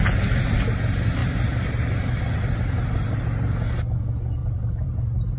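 Steady low rumble of wind on the microphone, with a light hiss over it that falls away about two-thirds of the way through and a couple of faint ticks.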